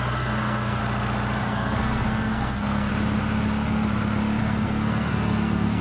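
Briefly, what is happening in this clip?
A 2022 Honda CRF450R's 450cc single-cylinder four-stroke engine being started cold on its choke.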